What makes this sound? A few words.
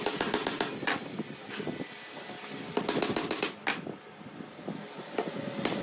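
mallet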